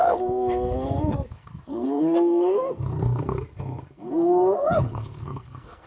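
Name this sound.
hyena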